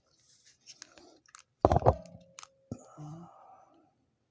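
Plastic clicks and light rustling from a plastic action figure and its loose parts being handled, with one louder knock about one and a half seconds in.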